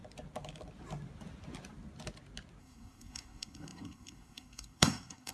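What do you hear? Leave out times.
A mirror cube being turned by hand on a stone countertop: quick, irregular clicks and clacks of the layers turning.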